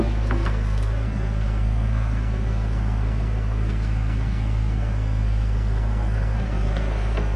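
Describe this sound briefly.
Hyundai excavator's diesel engine running steadily under hydraulic load as the bucket digs.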